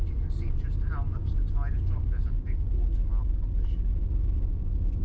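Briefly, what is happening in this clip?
Steady low rumble of a road vehicle driving, heard from inside the vehicle, with indistinct voices talking now and then.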